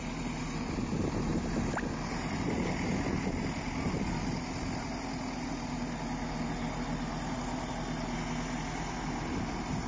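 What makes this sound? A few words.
backhoe loader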